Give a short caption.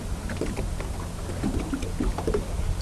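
Water slapping and lapping against the hull of a boat at sea, in short irregular splashes over a steady low rumble of wind and swell on the microphone.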